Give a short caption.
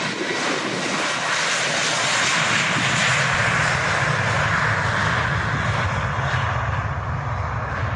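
Airbus A321 jet engines spooling up.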